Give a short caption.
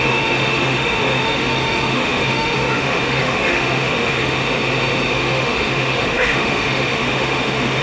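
McDonnell Douglas MD-80 (Super 80) jet engines heard from inside the cabin.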